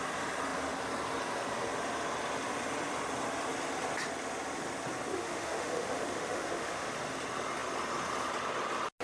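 Electric spice-grinding mill running steadily while it grinds dried red chillies into powder. The sound cuts out for an instant about nine seconds in, then carries on.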